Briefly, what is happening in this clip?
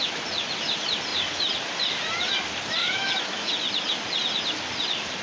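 Heavy rain falling steadily.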